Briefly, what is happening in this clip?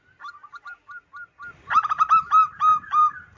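Female zebra dove (perkutut) cooing in repeated phrases of rapid staccato notes, with short pauses between phrases.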